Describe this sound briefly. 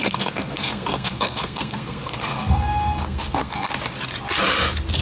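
Scissors snipping repeatedly through paper, trimming the overhanging strip along the edge of a paper bag.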